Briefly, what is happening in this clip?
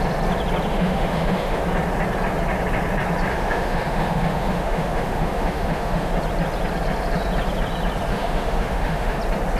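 Ol49 steam locomotive and its train heard from a distance while still out of sight: a steady, even rumble with a faint rhythmic beat in it.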